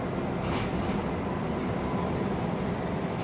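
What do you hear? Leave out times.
Scania OmniDekka double-decker bus being thrashed, its diesel engine working hard under load as heard from the upper deck, the engine note shifting a couple of times. Body rattles run through it, with a few sharp knocks.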